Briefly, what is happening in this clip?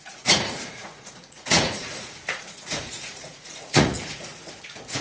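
Hand demolition of old plaster.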